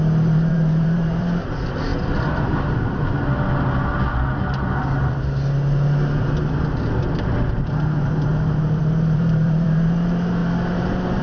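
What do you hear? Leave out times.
Renault Mégane Coupé 2.0 16v F7R four-cylinder engine with a sport exhaust silencer, heard from inside the cabin as it is driven hard on track. The engine pitch climbs in long pulls and drops back at each gear change or lift, several times over.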